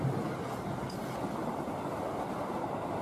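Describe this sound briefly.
Passenger train passing close by at a level crossing.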